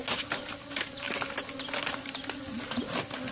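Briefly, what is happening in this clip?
Split bamboo strips knocking, clattering and scraping against each other and on a concrete floor as they are picked up and laid down, in irregular bursts.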